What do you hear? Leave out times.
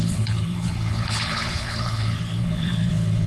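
Small boat's motor running with a steady low hum while the boat moves along, with some wind noise over it.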